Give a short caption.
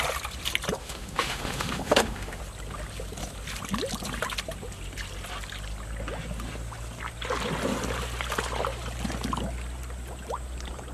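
Muddy river water splashing and sloshing as a bamboo boat is pushed off and poled out across it, in recurring swishes.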